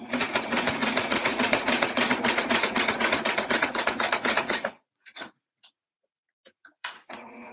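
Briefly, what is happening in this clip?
Brother sewing machine with a walking foot stitching through the thick quilted layers of an oven mitt, in two runs of rapid, steady needle strokes.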